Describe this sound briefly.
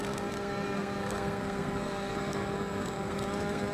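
The folding PopWing flying wing's electric motor and propeller whine steadily.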